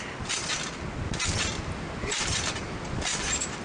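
Trampoline springs and mat creaking and clanking with each bounce as a child jumps, in pairs of sharp sounds about once a second.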